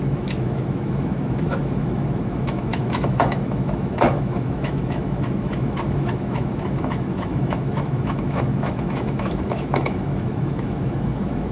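Scattered small metal clicks and taps as screws are handled and driven with a hand screwdriver into the ski's threaded inserts to fasten a telemark binding toe piece, with a few sharper clicks about two and a half to four seconds in. A steady low hum runs underneath.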